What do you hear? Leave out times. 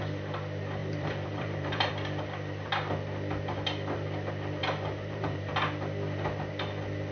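Candy Grand'O Vita washing machine's drum motor running with a steady hum as it turns the wet load during the wash, with scattered light clicks from the tumbling drum.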